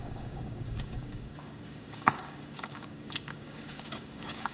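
Plastic hand pump on a quart bottle of lower-unit gear oil being worked, giving a few sharp, irregular clicks, the loudest about two seconds in. The pump is forcing gear oil up the tube into the outboard's lower unit through its bottom drain hole.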